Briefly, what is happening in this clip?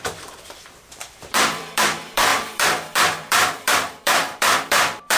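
Hammer blows on thin sheet steel clamped over a bench edge, bending it over at a right angle.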